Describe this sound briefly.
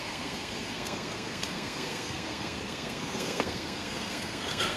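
Steady hiss of rain and traffic on wet city streets, with a few faint ticks.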